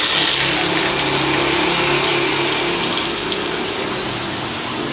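Hot cooking oil, heated to boiling, being poured slowly from a frying pan onto raw garlic, chili and chili flakes in a bowl, sizzling. The sizzle is loudest at the start and dies down to a faint hiss within about a second.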